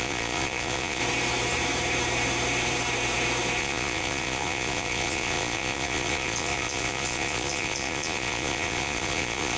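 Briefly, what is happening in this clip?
Steady mains hum with many overtones from the running Admiral 24C16 valve television. Its picture works but its sound section is still dead, so no program audio is heard.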